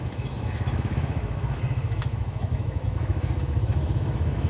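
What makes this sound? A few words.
hammer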